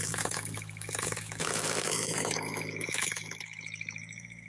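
Car tyre rolling over a row of puffed rice balls on asphalt, crushing them in a rapid run of crunches and crackles that thin out and fade over the last second or so.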